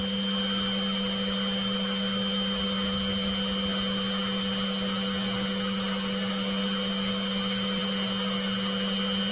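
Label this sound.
vacuum motor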